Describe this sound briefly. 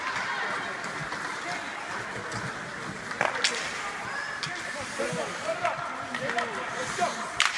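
Rink crowd noise of spectators talking and calling out, with a few sharp clacks from hockey sticks and puck on the ice.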